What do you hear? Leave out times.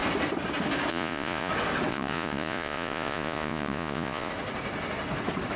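Carriages of a 15-inch gauge miniature train rolling past and away, wheels clattering irregularly over the rails, the sound slowly fading.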